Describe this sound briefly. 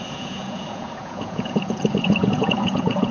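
Scuba regulator breathing heard underwater through a camera housing.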